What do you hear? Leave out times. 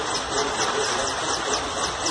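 A small songbird chirping in a fast, even series of high, falling notes, over a steady rushing noise.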